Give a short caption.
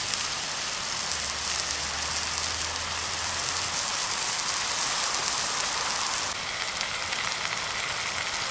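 Bacon frying in a pan over a campfire.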